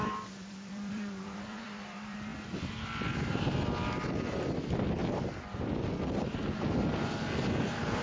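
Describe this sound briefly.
Fiat Seicento rally car's four-cylinder engine driven hard along the stage, its note mostly held steady.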